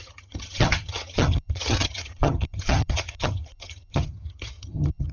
Sound effects > Human sounds and actions
Hit Wood Clothes
Sound recording of me hitting wood, clothes and various other things Thuds, hits, impact and so on
foley, hit, impact, punch, wood